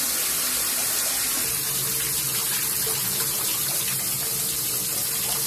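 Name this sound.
shower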